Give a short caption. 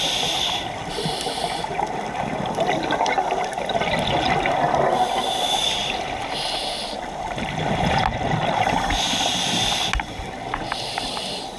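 Scuba diver breathing through a regulator underwater.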